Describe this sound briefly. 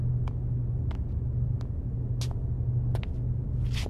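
Slow, evenly spaced footsteps on pavement over a steady low rumble.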